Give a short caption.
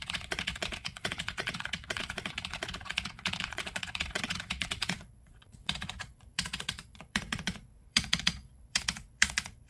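Redragon K631 Castor Pro mechanical keyboard with its custom yellow linear switches being typed on.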